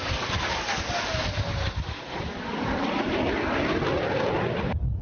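Jet fighter flying past: loud jet engine noise with a whine that falls in pitch over the first two seconds, then swells again. The sound cuts off suddenly near the end, leaving a low rumble.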